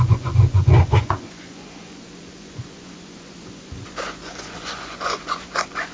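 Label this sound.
spray can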